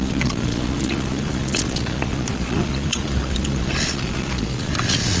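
Close-up eating sounds of grilled fish: scattered crisp crackles and clicks as the charred fish is picked apart and eaten, over a steady low rumble.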